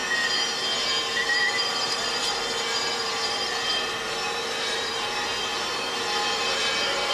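Orthodox church bells ringing a full welcoming peal on all the bells, many bells overlapping into a dense, steady ringing with occasional louder strikes.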